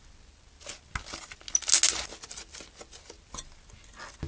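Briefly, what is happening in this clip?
Soft, poppy DIY slime being squished and pressed by fingers in a plastic tub, making an irregular string of small pops and crackles.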